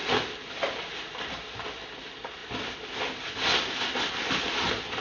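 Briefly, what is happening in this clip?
Rustling and rummaging of a fabric backpack being packed: the cloth crumpling and things shifting inside it in irregular bursts, with a few soft knocks.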